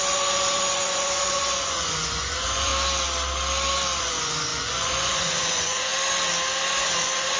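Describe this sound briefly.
Angle grinder running on a steel axe head, its disc grinding the rust off.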